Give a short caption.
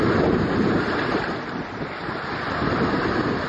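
Wind buffeting the microphone over the wash of sea water in a harbour.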